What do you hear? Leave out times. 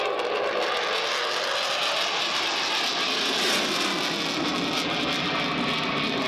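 Loud, steady jet engine noise from a fast jet in display flight.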